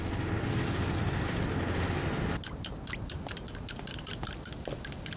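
A soft hiss, then, about two and a half seconds in, a kitchen knife starts chopping on a cutting board in quick, even strokes, about six a second.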